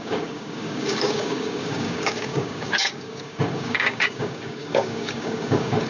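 Metal ladle stirring vegetables in coconut milk, knocking and scraping against the side of a metal pot in irregular clinks, with the loudest knock about three seconds in. A steady low hum runs underneath.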